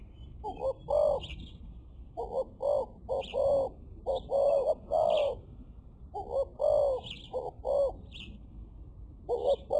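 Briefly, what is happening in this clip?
Spotted doves cooing.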